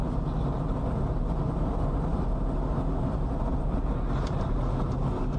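Steady noise of a car driving on a wet road, heard from inside the cabin: engine and tyre rumble with no distinct events.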